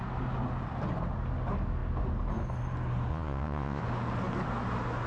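Busy freeway traffic passing close by: a steady rush of tyres and engines with a low engine drone.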